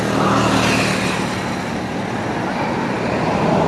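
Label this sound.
vehicle engine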